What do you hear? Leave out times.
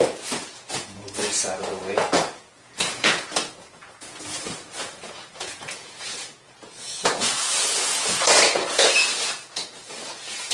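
Cardboard guitar boxes being handled and unpacked: irregular scraping, rustling and knocking of cardboard as the inner box is pulled out of the outer shipping box.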